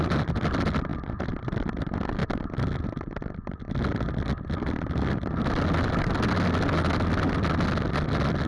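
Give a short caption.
Dirt bike engine running loud and close, revving and easing off as the bike rides laps.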